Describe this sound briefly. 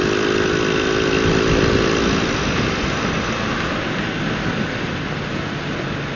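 Honda Astrea Grand's small single-cylinder four-stroke engine accelerating.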